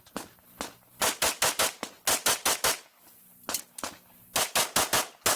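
Handgun fired rapidly in quick pairs about a fifth of a second apart, in two fast strings with short pauses between them.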